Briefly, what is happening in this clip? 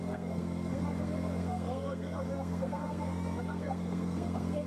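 Portable fire-sport pump engine idling steadily.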